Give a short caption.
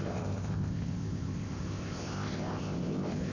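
Road traffic: motor vehicles passing one after another, each swelling and fading as it goes by, over a continuous low engine hum. An engine's pitch falls in steps as one vehicle passes early on.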